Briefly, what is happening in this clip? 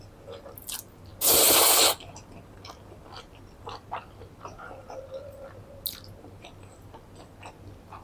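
A person eating noodles.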